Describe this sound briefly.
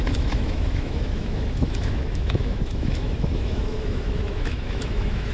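Mountain bike riding fast down a dirt trail: wind buffeting the microphone in a steady rumble, knobby tyres on dirt, and frequent short knocks and rattles from the bike over bumps.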